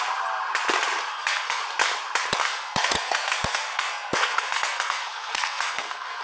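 Commercial fireworks going off all around: a rapid, irregular string of sharp bangs, about twenty, over a continuous hiss, thinning out in the last second.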